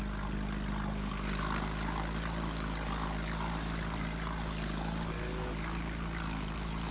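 Outboard motor running steadily at trolling speed, heard from aboard the inflatable boat it drives: an even, unchanging engine hum.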